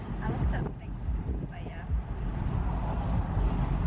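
Wind buffeting the microphone in a moving open-top car, over a steady low rumble of road and engine noise.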